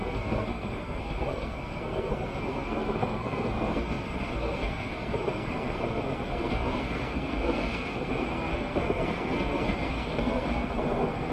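Passenger train rolling past through a station: a steady rumble and hiss of wheels on track that goes on evenly without distinct clicks.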